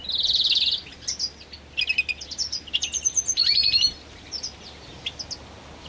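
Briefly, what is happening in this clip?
Small finches in an aviary chirping and singing.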